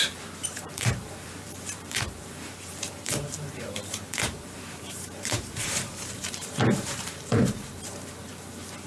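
Rigid plastic card holders clicking against one another as trading cards are taken one at a time from a stack and set down, about one click a second. There is a short scraping rustle at the start and two louder clacks near the end.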